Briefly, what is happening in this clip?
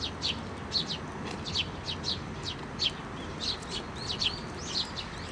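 Eurasian tree sparrows feeding from a hand of millet, close up.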